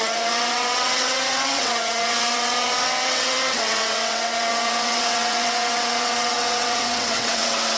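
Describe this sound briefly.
A 2-litre sports sedan race car's engine heard from on board at racing speed.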